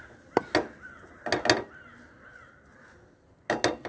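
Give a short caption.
Crows cawing: a run of short calls in groups of two or three.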